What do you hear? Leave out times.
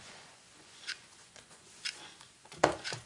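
Rustling and knocking of papers and school things being handled on a wooden desk, with scattered small clicks.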